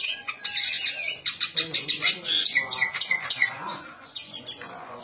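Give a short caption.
A small bird chirping shrilly and rapidly, many short high calls in quick succession, with fluttering wings.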